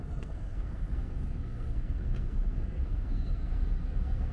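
Busy city street ambience: a steady low rumble of traffic and buses, with indistinct voices of people around.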